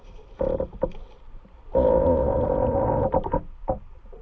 another contact mic recording of moaning tree...my kid said it sounds like a bear
7 March 2019, 16:20